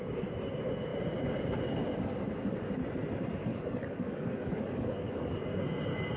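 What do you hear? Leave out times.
ÖBB Talent electric multiple unit running in and passing close by, its rumble swelling as it nears.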